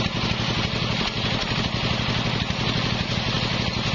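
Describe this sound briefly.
Homemade circular saw bench running steadily, its large blade ripping sengon logs lengthwise into boards over a continuous low motor hum.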